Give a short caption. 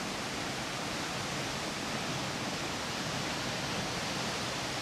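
Steady rush of falling water from a waterfall, an even hiss that slowly grows louder.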